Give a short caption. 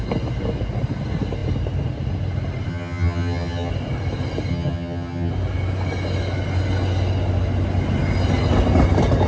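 MBTA commuter rail train rolling past on the rails, its coaches' wheels rumbling and clicking over the track.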